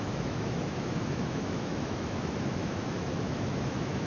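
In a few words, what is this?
room tone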